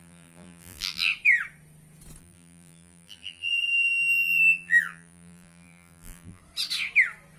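Common iora (sirtu/cipoh) calling: a quick run of falling whistled notes, then a long, steady, high whistle of about a second and a half that ends in a short falling note, then another run of falling notes near the end. A faint steady low hum lies under the calls.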